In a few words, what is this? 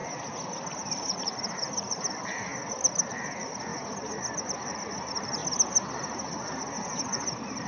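insects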